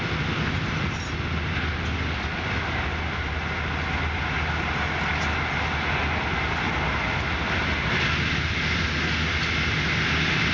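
Passenger train running at speed, heard from inside the carriage: a steady low rumble of wheels on track with a rushing hiss that grows a little brighter about seven and a half seconds in.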